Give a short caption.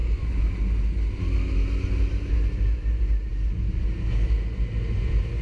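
Sport motorcycle riding along a road, heard from the rider's seat: a steady low rumble of engine and wind on the microphone, with the engine note faintly rising and falling as it speeds up and slows.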